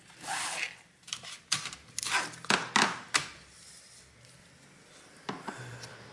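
Light knocks, clicks and a short scrape as a removed laptop DVD drive and a screwdriver are handled and set down on a workbench. The clatters are loudest between about one and a half and three seconds in, then one faint tap comes near the end.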